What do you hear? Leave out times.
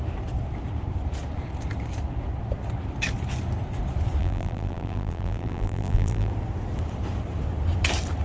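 Footsteps on grass and dry fallen leaves, with a few short, sharper crackles, over a low steady rumble on the microphone.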